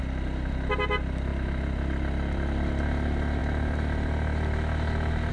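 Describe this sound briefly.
Motorcycle engine running steadily under load on an uphill road.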